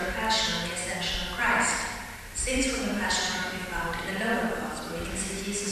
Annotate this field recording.
Bygdea Kyrka visit. Doors, entry, CD-guide tour with varying quality of speakers as you walk down the centre aisle. Doors.